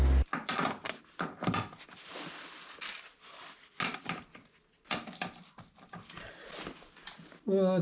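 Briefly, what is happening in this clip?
Bobcat 751 skid-steer loader's diesel engine running as the machine drives in.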